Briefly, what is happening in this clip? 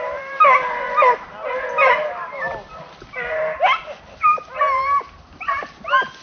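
Beagles baying on a rabbit's track.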